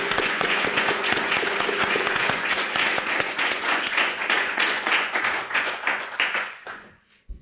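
Audience applause, a dense patter of many people clapping that dies away about six and a half seconds in.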